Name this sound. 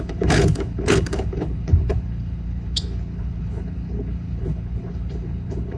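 ratchet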